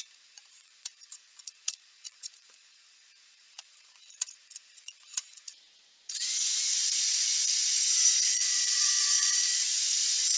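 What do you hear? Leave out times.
Angle grinder with a cutting disc cutting a slot into a bent steel plate: a loud, steady hiss with a high whine that wanders and dips in pitch as the disc takes load.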